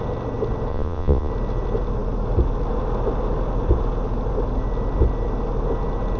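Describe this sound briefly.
Cabin sound of a Mitsubishi Mirage driving through heavy rain and standing floodwater.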